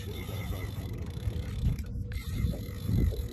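Fishing reel being wound in under the load of a hooked tarpon, a mechanical clicking whir, with a few irregular dull thumps of rod and boat handling.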